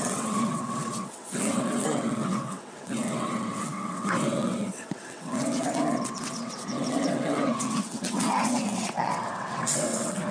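Dogs growling during a tug-of-war game over a plush toy, in repeated bouts of a second or so broken by short pauses, with a few short sharper sounds among them.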